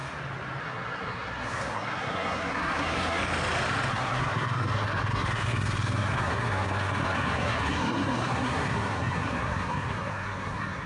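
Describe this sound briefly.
A motorbike passes by on the street.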